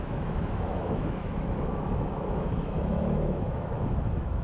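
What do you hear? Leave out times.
Yamaha XMAX scooter under way: its single-cylinder engine running steadily under a dense rumble of wind and road noise on the microphone.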